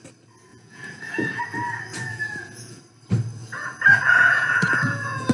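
Rooster crowing twice. The second crow, about four seconds in, is louder.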